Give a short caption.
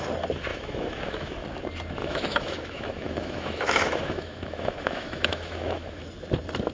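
Snowboard bindings being strapped in: scattered quick ratchet clicks and plastic scrapes, with rustling of gear against snow.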